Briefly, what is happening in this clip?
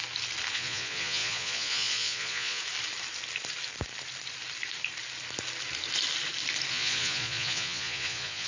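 Spice-and-gram-flour-coated raw banana slices shallow-frying in oil in a pan: a steady sizzle with scattered crackles and pops.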